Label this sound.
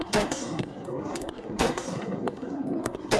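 rifle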